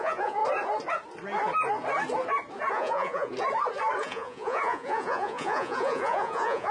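Many dogs barking and yipping at once, a dense, continuous din of overlapping calls with no pause.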